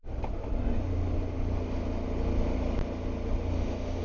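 Motorcycle engine running steadily while riding, under a broad rush of wind and road noise. The sound cuts out completely for a moment at the very start.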